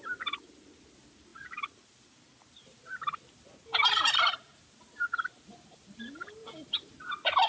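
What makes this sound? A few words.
turkey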